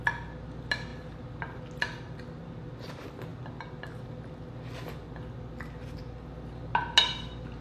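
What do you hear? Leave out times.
Wooden spoon scraping and tapping on a ceramic plate, gathering up the last of the sauce: irregular short clinks that ring briefly, coming in clusters with quieter pauses between.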